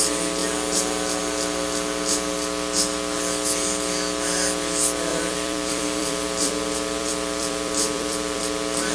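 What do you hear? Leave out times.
Steady electrical mains hum and buzz, with many unchanging tones stacked over one another and a crackle of static on top.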